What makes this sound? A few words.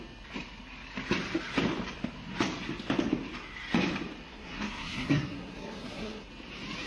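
remote control car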